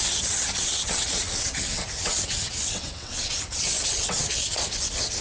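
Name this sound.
charcoal on paper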